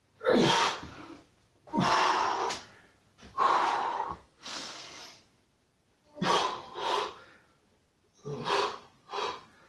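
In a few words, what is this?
breathing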